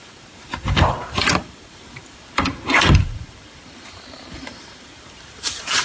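Exterior door's lever handle and latch being worked as the door is opened and shut, in three bursts of clicks and knocks, the loudest a sharp latch click about two and a half seconds in. The latch catching shows that the door, after its frame was shimmed and realigned, now lines up with the striker.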